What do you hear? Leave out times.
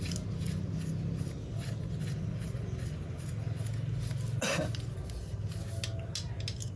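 Small metallic clicks and scrapes of a screwdriver on the screws of a Yamaha Y125 carburetor as it is being screwed back together.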